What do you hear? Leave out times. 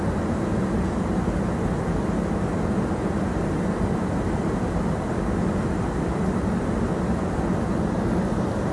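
Steady cabin roar of a Boeing 737 airliner in flight, heard from a passenger seat: jet engine noise and rushing airflow, deep and unchanging.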